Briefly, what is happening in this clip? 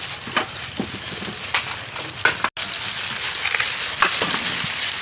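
Food-preparation handling sounds: a knife and peeler working through fruit, with about seven scattered sharp clicks and knocks against a wooden cutting board and a steel bowl over a steady hiss.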